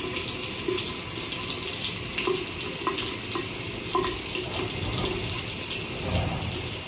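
Water running steadily from a tap into a bathroom sink, with a few faint clicks between about one and a half and four seconds in.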